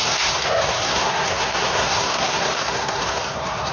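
Airsoft guns firing in rattling bursts over a steady rushing noise, with a short voice call about a second in.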